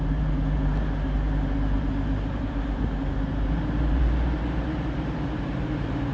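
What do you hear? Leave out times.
Class 222 Meridian diesel multiple unit's underfloor Cummins diesel engines idling with a steady low hum while the train stands at the platform.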